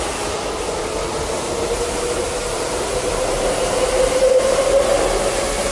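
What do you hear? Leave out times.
Taipei Metro train moving along the platform as it pulls out.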